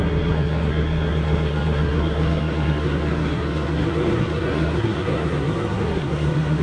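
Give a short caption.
John Deere 8530 tractor's six-cylinder diesel engine running steadily under heavy load while pulling a seven-furrow plough.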